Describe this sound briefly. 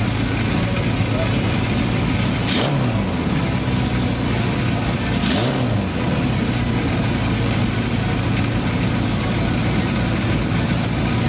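Custom motorcycle's bored-out Kawasaki inline-four engine idling steadily.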